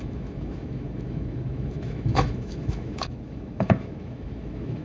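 A few short, light clicks and taps between about two and four seconds in, as a small circuit board with its resistor leads is handled and set down on a wooden workbench for soldering, over a faint low room hum.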